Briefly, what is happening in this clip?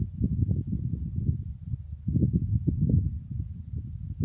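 Wind buffeting the microphone.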